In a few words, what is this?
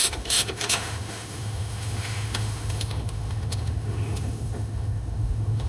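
ratchet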